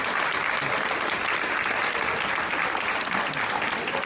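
A crowd applauding: many hands clapping in a dense, steady patter, cutting out for an instant near the end.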